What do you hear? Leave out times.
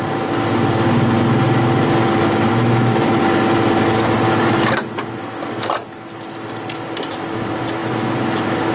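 Small electric drill running in long stretches while drilling screw holes through a laptop's bottom casing for the hinge screws, with a steady whine that stops and restarts several times. A few sharp clicks come from the casing or tools being handled.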